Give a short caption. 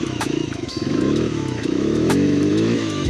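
Small dirt bike engine under way, revving up and easing off several times so its pitch climbs and drops, with sharp clicks of gravel scattered through.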